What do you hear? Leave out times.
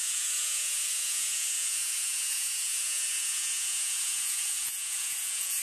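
Handheld angle grinder running continuously, its disc pressed against a small rusty vise to grind the rust off. A steady motor pitch under a harsh, even grinding hiss.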